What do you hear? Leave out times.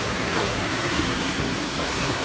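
Full-body dryer booth's blowers running, a steady rush of air.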